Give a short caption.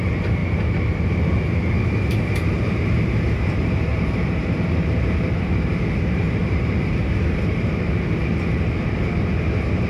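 Diesel locomotive running under way, heard inside its cab: a loud, steady low rumble, with a thin steady high whine and a few faint sharp ticks.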